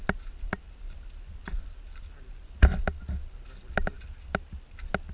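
Footsteps on a dirt trail going downhill: irregular, about one or two steps a second, each a short crunch, over a steady low rumble on the microphone.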